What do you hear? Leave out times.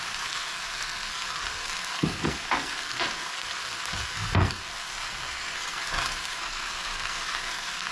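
Okra and saltfish sizzling steadily as they fry in an enamelled cast-iron pan.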